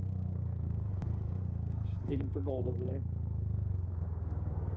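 A 2017 Honda Grom's 125 cc single-cylinder engine running at a steady speed while riding, with a heavy low rumble. A brief voice comes in between about two and three seconds in.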